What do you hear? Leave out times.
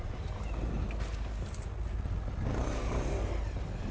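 Single-cylinder motorcycle engine running steadily at low speed on a loose stony dirt track, with a low rumble throughout.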